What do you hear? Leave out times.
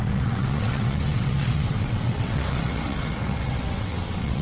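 A steady low engine-like hum, with faint scattered knocks.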